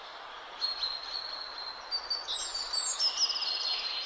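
Birds chirping and singing over a steady hiss of outdoor ambience, with short high chirps and a quick trill, fading out at the end.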